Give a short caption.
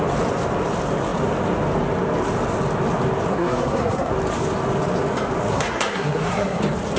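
Steady roar of a commercial kitchen's gas range and extraction.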